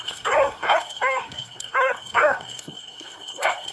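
Beagles baying on a rabbit's scent trail: a quick run of short, arched bawls, then a pause and one more near the end.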